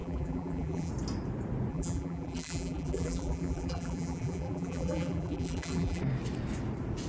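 Raw chicken gizzards being dropped by hand into a nonstick pot: soft wet squishes with a few sharp clicks, over a low steady background hum.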